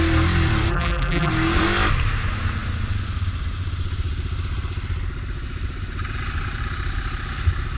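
ATV engine pulling the quad through muddy water with splashing spray, then after an abrupt change about one and a half seconds in, the engine idling with a rapid, even putter.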